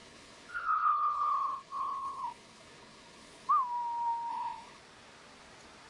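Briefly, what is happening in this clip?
A man and his Chihuahua howling together: long, high, whistle-like notes that each slide slightly down in pitch.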